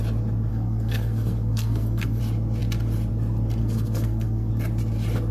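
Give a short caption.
Scissors snipping through green construction paper in many short, irregular cuts as paper shapes are cut out, over a steady low hum.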